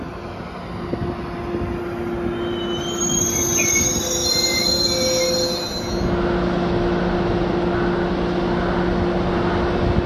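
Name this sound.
train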